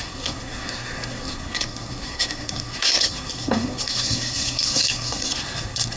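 Small cardboard box being opened by hand: faint scrapes and taps as its tab and flap are worked loose, with a louder brief scrape about two and a half seconds in and another just after.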